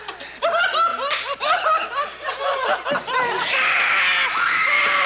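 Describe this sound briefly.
Several people laughing and chuckling in short bursts.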